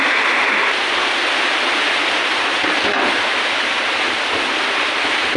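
Steady hiss of running water that stops sharply about half a second in, a couple of light clinks a few seconds later, then loud bumps and rubbing near the end as the phone is picked up and handled close to its microphone.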